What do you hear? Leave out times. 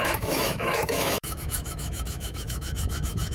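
A hand file is drawn back and forth along the edge of a motorcycle brake-disc steel knife blade clamped in a guide-rod bevel jig, cutting the edge bevel.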